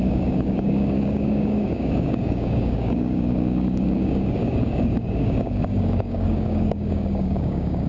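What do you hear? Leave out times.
BMW R1200 GS boxer twin engine running on the move, heard on board, its pitch rising and falling over and over as the throttle is opened and closed, over a steady rumble.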